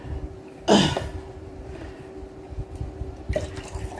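A short wet, liquid-like sound about a second in, falling in pitch, and a fainter one near the end, over a steady low hum.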